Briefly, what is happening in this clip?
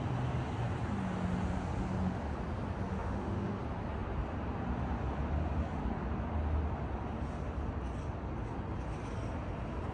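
City street traffic: a steady wash of passing cars and engine hum.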